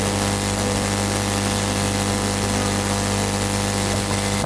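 Steady electrical mains hum with a low hiss, with one faint click near the end.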